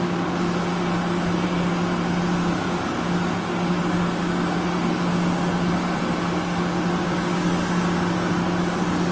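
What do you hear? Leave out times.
Bobrick AirCraft automatic hand dryer running: a steady rush of blown air over a constant low hum from the blower motor.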